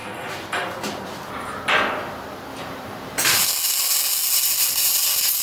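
MIG welding arc crackling and hissing on steel. A brief burst comes about one and a half seconds in, then a steady run of about two and a half seconds that cuts off shortly before the end.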